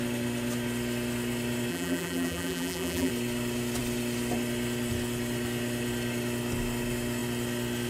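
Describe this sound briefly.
Benchtop mini lathe motor running steadily with a constant hum.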